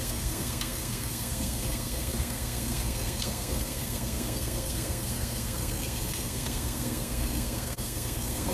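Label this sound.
toothbrush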